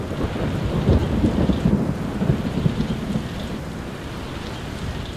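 Steady rain falling on a wet street and pavement, with a low ragged rumble under the hiss that swells about one to two and a half seconds in.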